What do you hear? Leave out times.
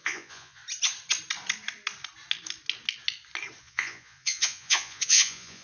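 Ringneck parakeet giving a rapid, irregular series of high squeaks, chirps and clicks.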